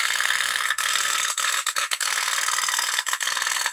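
Tin pop-pop (otok-otok) toy steamboat running, its burner-heated boiler giving a fast, continuous metallic rattling putt-putt.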